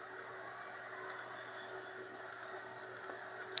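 A few faint computer mouse clicks over a low steady hum, with a sharper click just before the end.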